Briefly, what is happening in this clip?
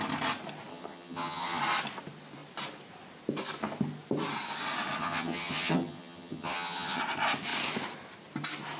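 Large permanent marker drawn across paper, its felt tip rubbing on the sheet in irregular short strokes and a few longer sweeps with brief pauses between them.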